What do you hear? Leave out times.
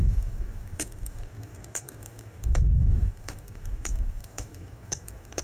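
Close-miked ASMR mouth sounds.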